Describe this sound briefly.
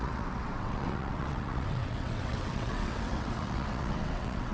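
Steady road traffic on a ten-lane city boulevard, with vehicles passing continuously.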